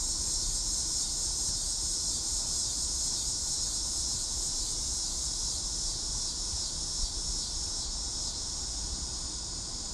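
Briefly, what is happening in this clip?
Dusk insect chorus: a dense, pulsing high trill.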